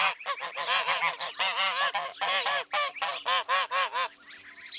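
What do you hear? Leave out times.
A flock of geese honking almost without pause, many overlapping calls at once.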